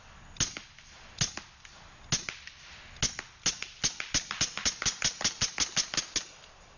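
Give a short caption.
Huben K1 .25-calibre semi-automatic PCP air rifle firing pellets in quick succession.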